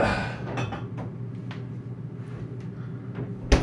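Kitchen handling sounds as glass mason jars are fetched: a rattling scrape at the start, a few light clicks and knocks, and one sharp knock just before the end. A steady low hum from the running air fryer's fan sits underneath.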